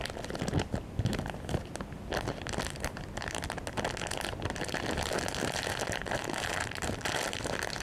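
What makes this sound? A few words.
candy wrapper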